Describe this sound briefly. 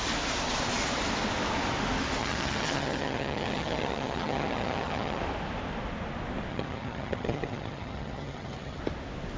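Rain and traffic on a wet city street.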